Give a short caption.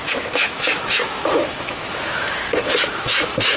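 Foam ink-blending tool dabbing and scuffing brown ink onto the edges of a painted bird house.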